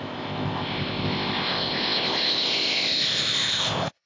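Jet roar of a MiG-31 interceptor's twin turbofan engines as it passes over the airfield, swelling over the first second or two and then holding steady, with a high whine that slowly drops in pitch near the end.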